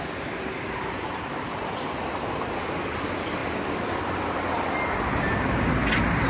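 Steady outdoor background rush with no clear single source, its low rumble growing a little louder over the last two seconds.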